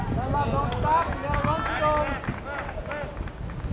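Several distant, high-pitched voices shouting and calling out during a soccer game, over a rough low rumble.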